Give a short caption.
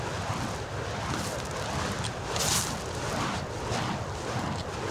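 Burning snake fire poi wicks swung through the air, making repeated whooshes over a steady rushing noise.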